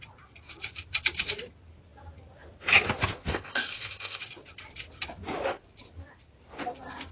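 Hands fitting small metal parts on a go-kart engine: light clicks, with a quick run of clicks about a second in, and scraping and handling noises a few seconds later.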